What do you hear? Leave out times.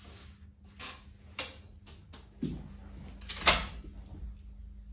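Handling sounds at a stainless-steel workbench: scattered knocks and clicks as tools and shoe parts are picked up and set down.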